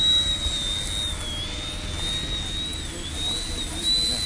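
The electric motor and propeller of a 200-gram Yak-55M RC aerobatic model whine at a high pitch. The pitch dips and recovers about three times as the throttle is worked through 3D manoeuvres, and it climbs slightly near the end.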